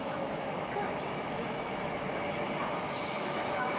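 Taiwan Railways push-pull Tze-Chiang express, an E1000 trainset, approaching through the tunnel to run through an underground station without stopping. A steady rail rumble grows slightly louder toward the end.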